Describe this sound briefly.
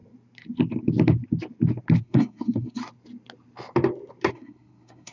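Irregular light clicks, taps and small scrapes from a paintbrush and fingers working on a plastic miniature held close to the microphone, over a low steady hum.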